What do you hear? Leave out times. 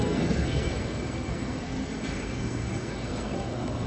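Street traffic at a city intersection: a steady low rumble of engines.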